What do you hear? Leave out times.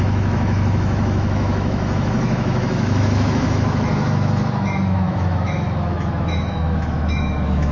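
Diesel locomotive passing close by.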